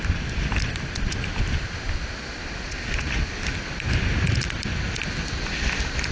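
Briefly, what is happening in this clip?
Heavy storm surf breaking on a rocky shore.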